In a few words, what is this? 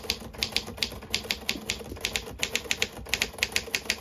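typewriter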